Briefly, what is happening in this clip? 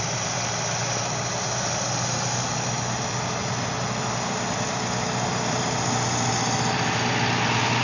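Zetor Proxima 120 tractor's diesel engine running steadily under load while spraying.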